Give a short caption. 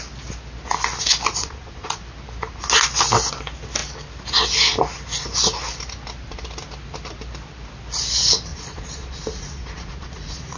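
Sheets of printed paper rustling and sliding against one another as they are picked up and handled, in short irregular crinkles with the odd sharper tap.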